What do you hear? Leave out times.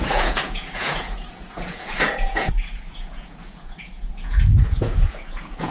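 Irregular light splashing and dripping of water.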